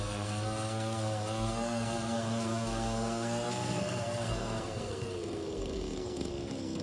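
Lawn mower running steadily with a motor hum. About halfway through its pitch slides down and settles lower.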